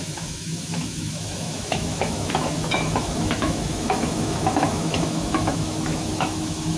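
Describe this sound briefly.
Diced carrot and chayote sizzling in butter in a nonstick wok, with a wooden spatula stirring through them and knocking against the pan in many short, irregular clicks.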